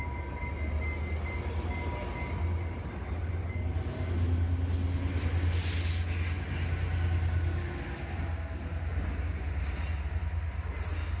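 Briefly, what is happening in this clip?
Trinity Railway Express commuter trains.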